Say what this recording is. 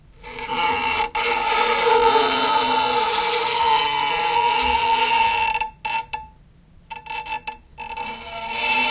Cello bow + muted ukulele 1
A poor little ukulele being abused by a cello bow. The strings were muted with some paper in order to achieve lots of unpleasant sounds.